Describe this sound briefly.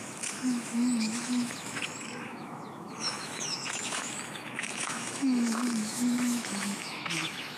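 Footsteps in slide sandals on a dirt road, a steady run of short scuffs and taps, with birds chirping now and then.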